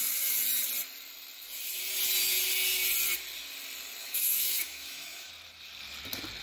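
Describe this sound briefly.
Bench grinder running with a steady whine while a copper pipe is pressed against the spinning wheel, giving loud harsh grinding in three stretches.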